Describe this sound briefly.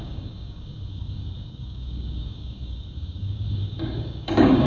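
A few short, widely spaced metal clicks and knocks from a wrench slowly tightening the screw of a ball joint separator.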